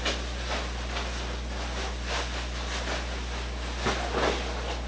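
Steady low electrical hum with faint, scattered rustling and handling noises.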